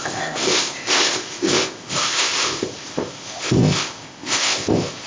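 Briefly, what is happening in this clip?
Plastic bags rustling and crinkling in irregular bursts as they are handled and lifted out of a wicker basket.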